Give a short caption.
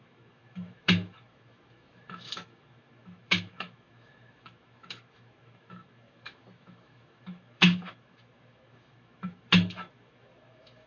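Cleaver striking garlic cloves on a plastic cutting board.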